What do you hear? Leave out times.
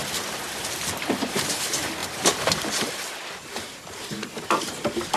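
Birds calling, with a few short low calls, amid scattered clicks, knocks and rustling.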